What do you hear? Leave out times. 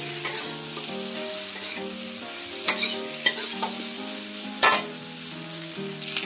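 Vegetables sizzling in hot oil in a wok as a steel spatula stirs them, with repeated sharp knocks and scrapes of the spatula against the pan.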